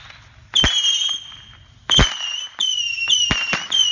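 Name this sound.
fireworks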